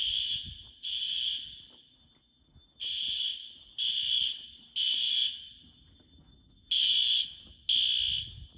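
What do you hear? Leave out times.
Notifier fire alarm system's System Sensor SpectrAlert Advance horns sounding the temporal-three evacuation pattern.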